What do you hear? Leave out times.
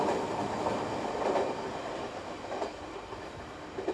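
Electric train passing close by on steel rails, with wheels clacking over rail joints and a steady motor hum.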